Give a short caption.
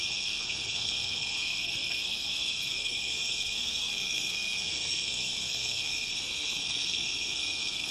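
Amazon rainforest night chorus of insects: a dense, steady, high-pitched trilling and buzzing from many callers at once, with fainter, higher thin tones coming and going on top.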